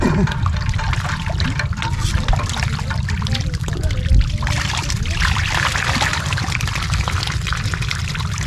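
Hands working through wet mud and shallow water: squelching, trickling and many small splashes and clicks, with one heavier knock about four seconds in. Faint voices are in the background.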